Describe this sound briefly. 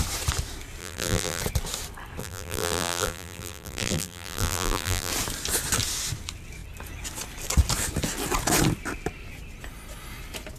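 Cardboard shipping case torn open by hand: irregular ripping and crumpling of cardboard, with several sharp knocks as the case and the boxes inside are handled.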